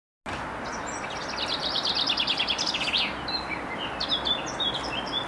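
Songbirds singing over a steady outdoor background hum: a fast run of repeated high notes from about one and a half seconds in, then scattered separate chirps near the end. The sound starts after a brief moment of silence.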